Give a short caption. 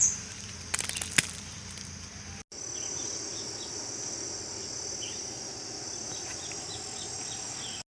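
Insects chirring steadily in a high, even band.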